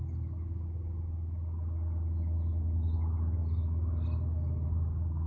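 Steady low rumble, growing a little louder about two seconds in, with a few faint high chirps in the middle.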